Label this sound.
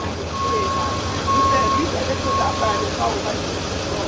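backup alarm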